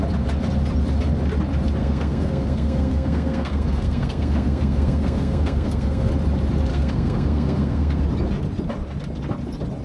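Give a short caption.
Potato receiving hopper and conveyors running, a steady mechanical hum with potatoes knocking and tumbling.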